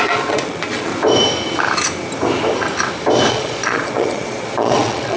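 Hands rolling a sweet in desiccated coconut on a ceramic plate: several soft bumps and brushing sounds spaced about a second apart, with a few light clicks at the start.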